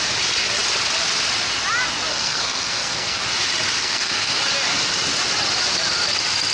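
Air rushing over the microphone of a camera riding on a swinging Slingshot reverse-bungee capsule: a steady hiss of wind noise, with faint voices under it.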